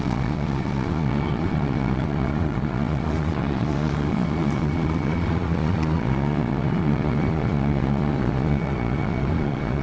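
Airliner cabin noise in flight: the steady low rush of the engines and the airflow over the fuselage, heard inside the cabin.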